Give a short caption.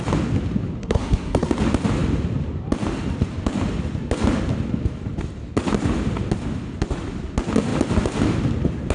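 Kerala temple fireworks (vedikettu).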